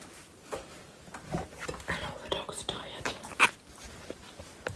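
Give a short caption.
A person whispering, breathy and unvoiced, with a few small clicks and knocks in between.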